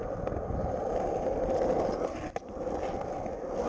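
Skateboard wheels rolling over the concrete of a skate bowl: a steady rolling noise with a brief break about two and a half seconds in.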